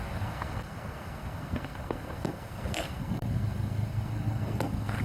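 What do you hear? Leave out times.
Three fastpitch softball pitches.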